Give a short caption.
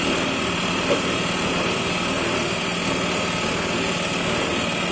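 A steady rushing noise.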